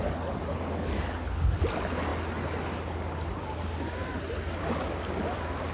Soundscapes > Nature
The Sea at Beresford part II
A walk along the shore line at low tide. People are wading in the water, children are laughing and very little wind.
beach, breaking-waves, coast, field-recording, lapping, ocean, sea, seaside, shore, surf, water, waves